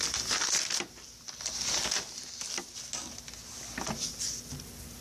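Rustling and scattered light clicks and knocks from an arm and sleeve moving against the recording device, close to the microphone.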